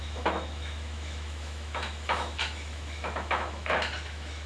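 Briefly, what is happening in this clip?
Billiard balls clacking together and the cue tip striking the ball: a scatter of about ten sharp clicks.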